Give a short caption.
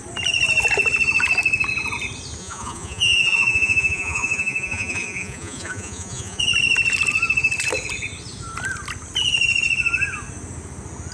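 Birds calling.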